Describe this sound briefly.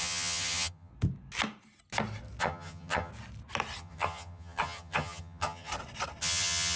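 Chicken pieces sizzling on a hot oiled flat-top griddle, a steady hiss.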